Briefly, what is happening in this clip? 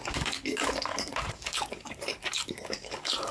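Close-miked eating sounds.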